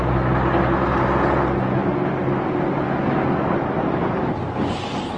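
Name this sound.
vehicle engine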